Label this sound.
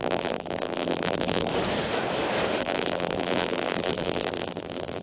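wind noise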